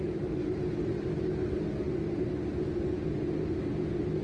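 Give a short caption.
Loud, steady outdoor rumble of wind and road traffic in a sandstorm.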